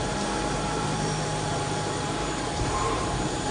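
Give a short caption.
HH Roberts TW40 4-axis CNC vertical machining center milling a part on its rotary table under flood coolant.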